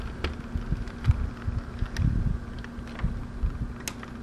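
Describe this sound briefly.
Bachmann Spectrum model train (HHP-8 locomotive and Acela cars) rolling past at close range: irregular clicking of wheels over rail joints over a low rumble, with a steady hum and a faint motor whine that fades as the train moves on.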